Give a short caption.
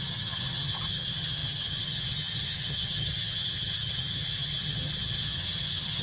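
Steady, even chorus of insects shrilling on a high pitch, over a low steady rumble.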